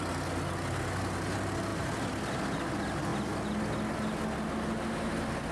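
Mitsubishi Fuso heavy truck's diesel engine running steadily as the lorry drives by, under continuous road and traffic noise.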